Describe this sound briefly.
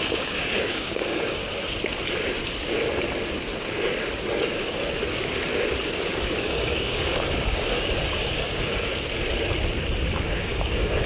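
Mountain bike rolling along a dirt singletrack: a steady rush of tyre and wind noise, broken by frequent irregular sharp clicks and knocks as the bike jolts over bumps.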